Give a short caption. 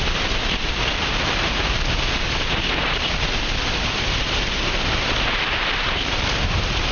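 Steady rush of airflow on the microphone of a camera fixed to a hang glider in flight.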